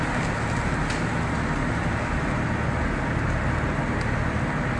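Steady rumbling of the stove's fire under a large aluminium pot of lamb meat boiling in salted water.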